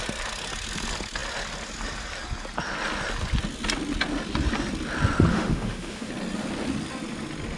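Mountain bike rolling over a dirt singletrack and wooden boardwalk planks: a steady rumble of tyres and wind on the handlebar-mounted camera, with frequent rattling clicks and knocks from the bike over the bumps.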